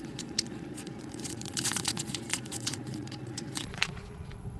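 Plastic wrapper of a Squarebar protein bar being torn open and crinkled by hand, a rapid run of sharp crackles that thins out near the end.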